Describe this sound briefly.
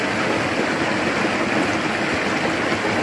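A stream running steadily over rocks: an even rush of water.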